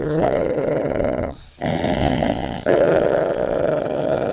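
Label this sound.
dog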